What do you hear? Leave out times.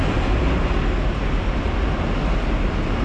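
Steady rumble and rush of a New York City subway car running along the track, heard from inside the car.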